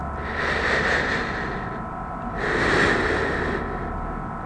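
A person breathing normally in and out through the mouthpiece of an EasyOne Pro lung function tester: soft, even breaths as gentle rushes of air about every two seconds, the resting tidal breathing taken before a diffusion capacity test.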